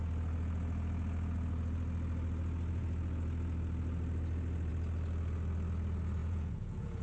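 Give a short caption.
IHC 633 tractor's diesel engine running steadily under load while it pulls a spring-tine harrow, heard close up from the tractor.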